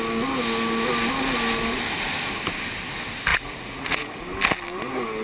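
Jet ski engine running under way, its pitch wavering up and down with the throttle, over a steady rush of wind and spray. The engine tone drops away after a couple of seconds, and three sharp knocks come in quick succession about three and a half to four and a half seconds in, before the engine tone returns near the end.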